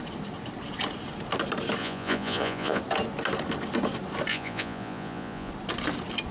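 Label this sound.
handling clicks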